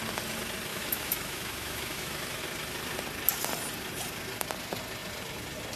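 A steady low mechanical hum with a few faint clicks scattered through it.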